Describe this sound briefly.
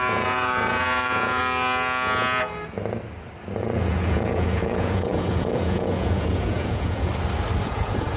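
Truck air horns sounding in a parade: a couple of quick toots.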